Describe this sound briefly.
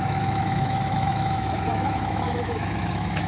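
Heavy diesel engines of a concrete transit mixer truck and a crane running steadily.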